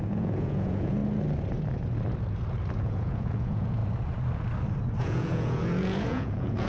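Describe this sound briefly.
BMW E46 drift car's engine running steadily, heard from a hood-mounted camera as the car drives.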